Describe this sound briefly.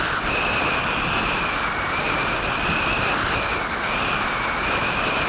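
Steady rush of airflow over the onboard camera of a Parkzone Radian RC glider in flight, with a thin high whine that wavers up and down in pitch throughout.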